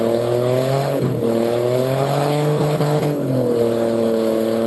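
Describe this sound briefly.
Mercury Sable wagon's engine held at high revs in a stationary front-wheel-drive burnout, its front tire spinning on the spot.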